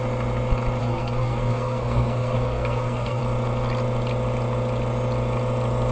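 Lelit espresso machine's pump humming steadily as it pushes water through the puck at about 9 bar during a shot.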